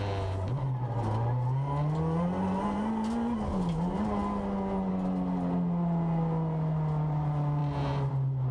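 Renault Clio R3's 2.0-litre four-cylinder engine, heard from inside the cabin: the revs climb for about three seconds, dip briefly about four seconds in at a gear change, then fall slowly as the car slows down.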